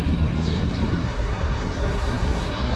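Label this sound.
river rapids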